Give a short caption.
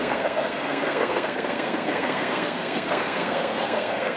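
Freight train of covered hopper cars rolling past: steel wheels running steadily and clacking over the rail joints.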